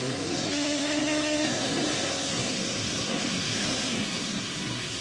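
A modified pulling tractor's engine at full throttle, dragging a weight-transfer sled down the track. The engine note climbs in the first half-second, holds high, then wavers up and down in pitch.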